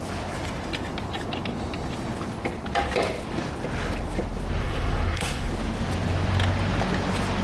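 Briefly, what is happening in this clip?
Light plastic and metal clicks and knocks from hands fitting connectors and hoses on a diesel fuel filter housing.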